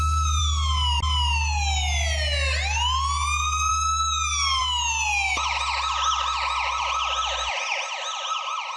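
Police car siren in a slow wail that falls, rises and falls again, then switches about halfway through to a fast yelp that fades toward the end. A low steady hum lies beneath it and stops about seven and a half seconds in.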